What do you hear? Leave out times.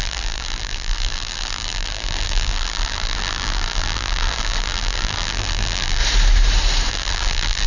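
Wind buffeting the microphone of a camera mounted on a windsurf rig, as a steady deep rumble, with water rushing and hissing under the board as it sails across choppy sea.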